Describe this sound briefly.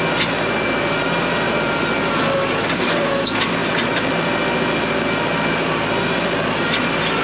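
Tractor engine running steadily while the tractor is driven, with clanks and rattles from the loader and frame.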